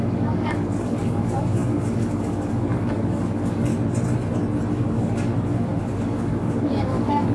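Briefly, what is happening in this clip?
Steady low hum of a supermarket's open refrigerated display cases and ventilation, made of several constant tones with a few faint clicks.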